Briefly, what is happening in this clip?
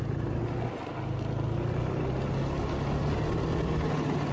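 Snowmobile engine running steadily underway.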